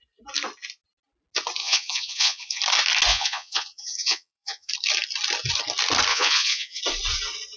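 Foil wrapper of a 2012-13 SP Authentic hockey card pack being torn open and crinkled by hand. A run of crackling starts about one and a half seconds in and lasts to near the end, loudest with a sharp rip about three seconds in.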